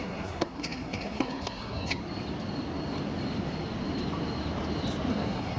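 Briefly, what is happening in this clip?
Tennis balls struck back and forth in a baseline rally on a hard court: sharp, irregular racket hits and ball bounces over a steady murmur of the crowd.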